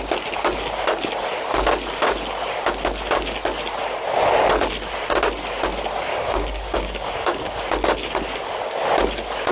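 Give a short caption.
Pistols fired by several shooters at once.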